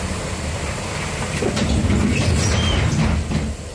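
LVS-86K tram rattling and clanking as it sets off from a stop, with a louder stretch of clanks about two seconds long in the middle and a brief high squeal, before settling back to a quieter running hum near the end.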